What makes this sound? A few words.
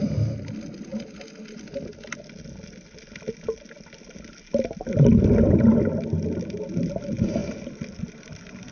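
exhaled bubbles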